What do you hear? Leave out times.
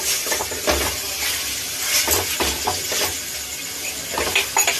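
Marinated chicken pieces sizzling in hot oil in a frying pan over high heat, with a metal spatula scraping and knocking against the pan as they are stirred and turned.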